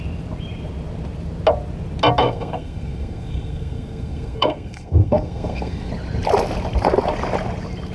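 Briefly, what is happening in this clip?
Water lapping and sloshing around a kayak, over a steady low rumble, with a few short sharp knocks.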